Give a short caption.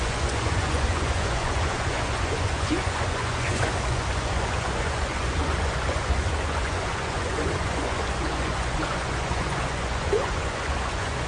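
Shallow river running over stones: a steady rush of flowing water.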